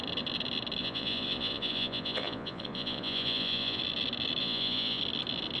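Inspector EXP Geiger counter clicking so fast that its chirps run together into a steady, high, crackling buzz as its pancake probe reads a uranium ore sample at several thousand counts per minute. One louder click comes about two and a half seconds in.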